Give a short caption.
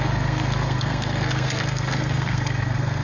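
Suzuki GS150 motorcycle's single-cylinder engine running steadily as a low hum, its speed shifting a few times.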